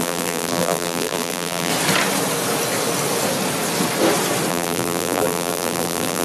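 Kitchen sink faucet running in a steady stream into a stainless steel sink, the water splashing over hands rinsing under it.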